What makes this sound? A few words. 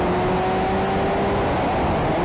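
race car engine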